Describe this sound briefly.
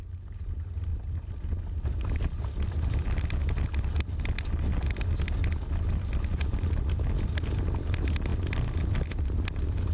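Off-road vehicle driving down a rough gravel track: a loud, steady low rumble of the engine and body, with frequent rattles and knocks as it rides over the bumps.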